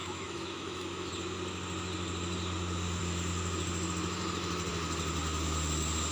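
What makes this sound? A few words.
truck engine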